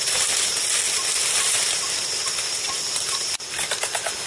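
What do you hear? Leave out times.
Leaves rustling and twigs cracking as young mountain gorillas clamber and play in the undergrowth.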